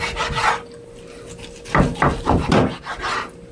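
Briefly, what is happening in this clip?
Kitchen knife slicing through boiled pork on a wooden cutting board.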